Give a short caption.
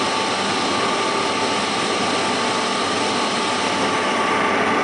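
Electric-driven DGP120 floating fish feed extruder running steadily: a constant machine noise with a steady whine.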